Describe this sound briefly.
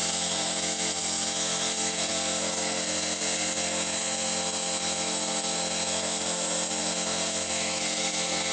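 Datsun Go's three-cylinder petrol engine running steadily during a carbon-cleaner decarbonising treatment, drawing cleaner in through a hose into the intake, with a steady whine and hiss.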